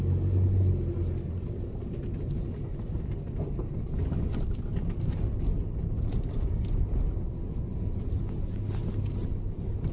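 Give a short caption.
A four-wheel drive's engine and tyres heard from inside the cab on a sandy track.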